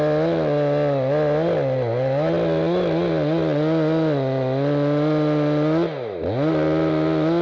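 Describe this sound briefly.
Holzfforma G366 two-stroke chainsaw running at high revs while cutting into a birch trunk. Its pitch sags and recovers several times as the chain bites, and it is fitted with a standard 15-inch bar and a Stihl MS361 chain that let it cut at full power.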